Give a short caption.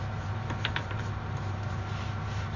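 A polish brush rubbing and scrubbing boot polish over the rough stone surface of a large ammonite fossil, with a steady low hum underneath and a few small clicks.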